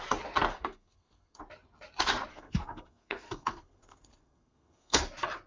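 Thin plastic protective film being peeled off a laptop and handled, crackling in several separate bursts, the sharpest and loudest near the end.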